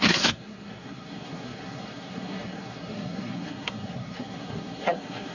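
Something being handled and set back in place: a short, loud rustle or scrape right at the start, then a couple of light clicks later, over a steady low hum.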